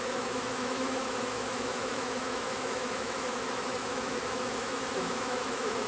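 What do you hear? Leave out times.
Honeybee swarm buzzing steadily, a dense hum of many bees flying around and crawling over a swarm trap as the swarm moves in.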